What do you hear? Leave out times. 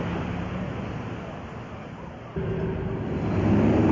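City street traffic noise, a steady rumble and hiss that fades.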